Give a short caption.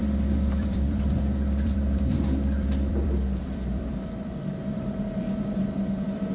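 Inside an ÖBB class 5047 diesel railcar under way: a steady low rumble from the engine and running gear, with a constant hum over it and a rushing noise from the wheels on the track.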